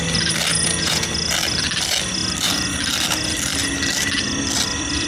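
A rooftop tent's travel cover being worked open by hand on top of a pickup: a run of short rasps and rattles, about two a second. Crickets chirp steadily behind.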